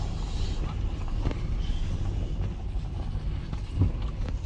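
Low, steady rumble of a vehicle moving slowly along a gravel track, heard from inside the cab, with a single knock about four seconds in.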